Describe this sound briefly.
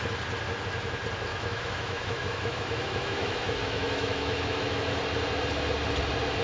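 Diesel railcar running, likely a Fiat ALn 501 Minuetto: a steady engine drone with several held tones.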